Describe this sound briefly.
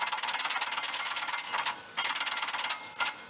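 Underfloor control gear of an Ichibata 3000 series electric train operating.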